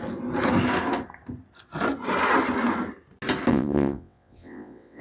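Hands drumming rapidly on a wooden tabletop in bursts of a second or so, with short pauses between them.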